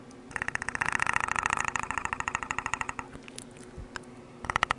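A man imitating the Predator's clicking growl in his throat, forcing air past his uvula so that it rattles in a rapid train of clicks. It runs for about two and a half seconds, stops briefly, and starts again near the end.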